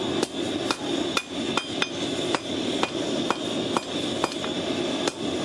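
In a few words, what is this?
hammer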